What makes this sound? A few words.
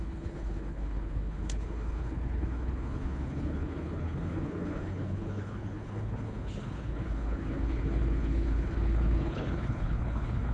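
traffic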